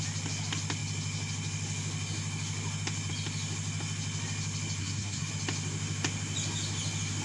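A steady low mechanical hum with a fine, even pulse, the loudest sound throughout, with faint scattered ticks of chalk writing on a blackboard.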